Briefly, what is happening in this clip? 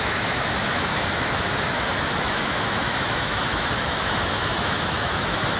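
Flash-flood water pouring down sandstone cliffs as waterfalls, a steady loud rush.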